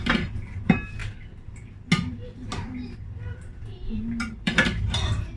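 Metal serving spoon scooping boiled rice from a pot into a ceramic bowl, knocking and scraping against the pot and bowl with several sharp clinks.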